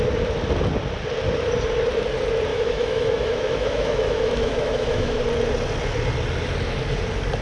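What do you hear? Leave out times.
Traffic and road rumble heard from a moving bicycle.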